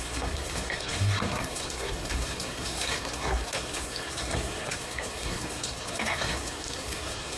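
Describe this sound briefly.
Metal being worked by hand.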